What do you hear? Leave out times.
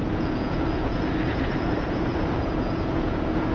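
Wind rushing over the microphone of a mountain bike descending asphalt at about 45 km/h, with a steady hum from its knobby tyre rolling on the road that fades in and out.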